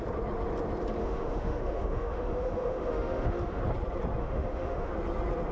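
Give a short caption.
Sondors MadMods electric bike riding along asphalt: a steady rolling hum from the drive and tyres, with several steady tones that shift slightly with speed. A few light clicks come from bumps.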